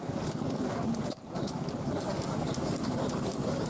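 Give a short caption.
A 1906 Fairbanks Morse 2 hp vertical engine with low-tension, friction-drive igniter ignition running, with a fast, uneven clatter of clicks over its beat.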